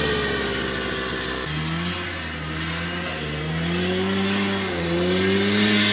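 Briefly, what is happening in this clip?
Homemade racing lawn tractor's twin-cylinder snowmobile engine revving hard as it laps a dirt track, its pitch climbing and dropping with each throttle change. It grows louder as the machine comes near and fades as it pulls away, several times over.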